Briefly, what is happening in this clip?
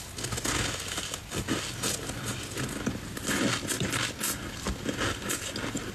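Ice pieces coated in matcha powder being bitten and chewed: a steady run of crunching and crackling as the ice breaks between the teeth.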